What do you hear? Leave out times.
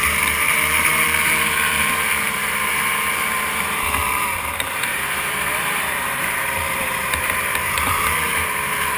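Racing outboard engine of a stock outboard hydroplane running at speed, heard from aboard the boat, its pitch wavering up and down, over wind buffeting the microphone and rushing water.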